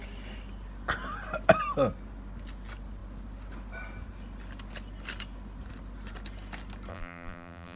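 A man coughing or clearing his throat about a second in, then scattered light clicks and taps of small objects being handled.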